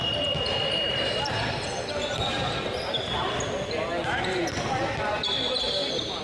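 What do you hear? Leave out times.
Indoor basketball game in a large gym: the ball bouncing on the hardwood, sneakers squeaking and players and spectators calling out, with the sound echoing around the hall.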